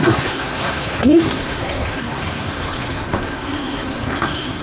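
Water poured into a hot pan of sausages in mustard sauce, the sauce sizzling as it takes the water. A short loud knock with a rising squeak comes about a second in, and lighter ticks follow later.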